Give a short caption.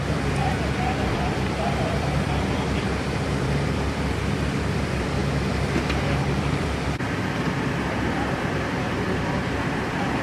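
Fire engines running, a steady low engine drone, with faint indistinct voices.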